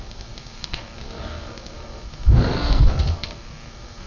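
A few light computer mouse clicks, then a short low, noisy rustle about two and a half seconds in, over a faint steady hum.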